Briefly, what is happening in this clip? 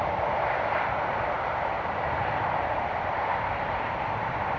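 InterCity 125 High Speed Train with Class 43 diesel power cars running past, a steady rushing rumble of engines and wheels on rail that slowly fades as it draws away.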